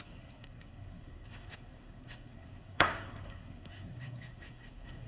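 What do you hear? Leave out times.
Small hand tools scraping, tapping and clicking against an iPhone 5's metal frame and internal parts during disassembly.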